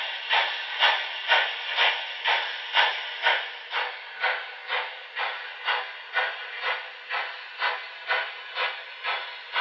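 Broadway Limited HO scale Southern Pacific GS-4 4449 model's DCC sound decoder playing steam exhaust chuffs through its small onboard speaker as the model runs: a steady chuff about twice a second with hiss between the beats, growing gradually softer.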